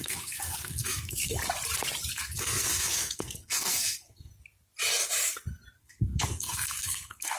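Shallow water in a spring-fed irrigation channel splashing and sloshing as a man wades in it and works at it with his hands. The sound comes in dense runs of splashes, broken by a couple of short separate splashes with quiet gaps about halfway through.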